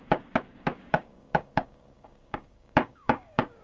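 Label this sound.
knocking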